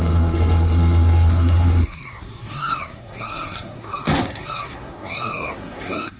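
A Renault van's engine and road noise heard steadily from inside the cab while driving, cut off abruptly about two seconds in. Then a small animal cries in a run of short, high, rise-and-fall calls, with one loud thump about halfway through.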